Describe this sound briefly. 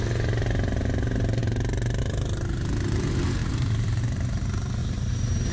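Quad (ATV) engine idling steadily close by, with other quads running through a muddy water hole.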